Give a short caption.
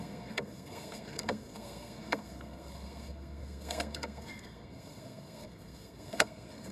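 Sewer inspection camera's push cable being fed down the pipe, with about eight scattered sharp clicks and knocks over a steady low background.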